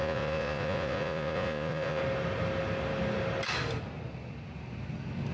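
Multipro MIG/MMA/TIG 160A-SC inverter welder running with a steady whine and fan hum. About three and a half seconds in, a sharp click as the 4-amp miniature circuit breaker trips under the welding load on a 900-watt supply, and the whine falls away as the machine loses power.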